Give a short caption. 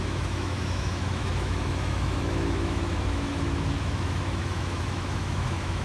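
Steady low background hum with a few sharp, light metallic clicks as the oil filter housing's 12 mm bolts are handled and threaded in by hand on a Honda J-series engine.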